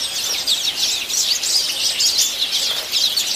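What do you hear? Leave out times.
Small songbirds chirping and twittering in a dense, continuous high-pitched chorus.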